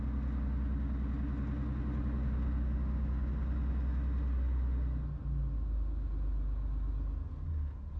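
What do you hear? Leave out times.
Dutch barge's diesel engine running steadily.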